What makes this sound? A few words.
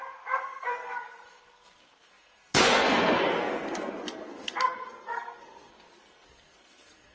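gunshot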